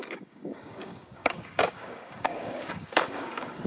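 Skateboard wheels rolling on rough asphalt, broken by several sharp clacks of the tail popping and the deck landing during flatground tricks; a duller thud near the end.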